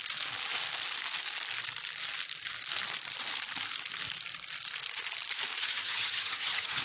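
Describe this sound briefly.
Thin plastic bags being crumpled and rustled continuously.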